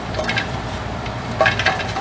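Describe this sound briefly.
Scattered light metallic clicks and clinks of hand tools working on a motorized bicycle's fuel line and its copper-wire wrap, about eight short strokes with no steady rhythm, over a faint steady low hum.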